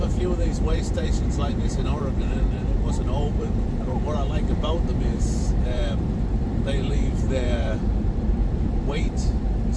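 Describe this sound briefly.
Steady low rumble of a semi-truck's engine and tyres heard from inside the cab while driving.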